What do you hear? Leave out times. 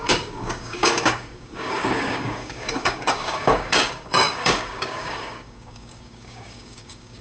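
Metal kitchen utensils knocking and clinking against cast iron cookware.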